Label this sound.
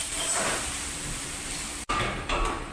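frying rice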